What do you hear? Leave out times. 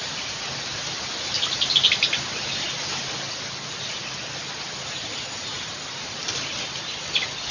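Insects trilling steadily at a very high pitch.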